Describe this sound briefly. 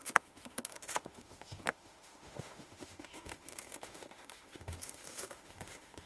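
Irregular clicks, taps and knocks of IronRidge XR aluminium solar racking rails and their roof mounts being handled and set in place.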